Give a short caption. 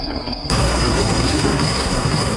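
Threshing machine running, a dense steady mechanical din, with crickets chirping throughout.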